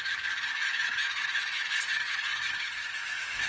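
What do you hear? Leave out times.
Sound-decoder recording of a GE Dash 8 diesel locomotive played through the small speaker of an N scale model.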